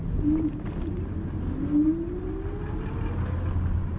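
Dualtron Thunder 3 electric scooter riding over pavement: a steady low rumble of tyres and wind, with the hub motors' whine rising in pitch from about one and a half seconds in as the scooter speeds up.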